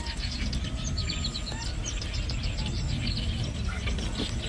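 Small birds chirping in many quick, repeated short notes over a steady low rumble.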